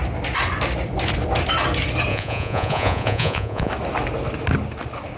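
Scattered sharp clicks, taps and rustling at irregular intervals: handling noise from a phone being moved about close to the microphone.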